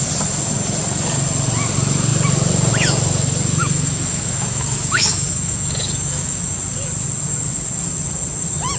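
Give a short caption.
Outdoor ambience.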